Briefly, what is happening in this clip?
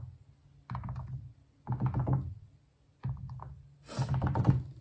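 Fingertips dabbing and pressing paint onto a stretched canvas, a series of irregular dull thunks from the canvas, with a few brushing strokes mixed in.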